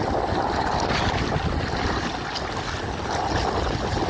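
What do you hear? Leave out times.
Wind buffeting the microphone over choppy water slapping and splashing against the bow of a kayak as it drives into the waves. The noise swells and eases throughout, with no steady motor tone standing out.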